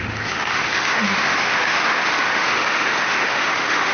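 Audience applauding in a large hall, starting suddenly with a brief low thump and holding steady throughout.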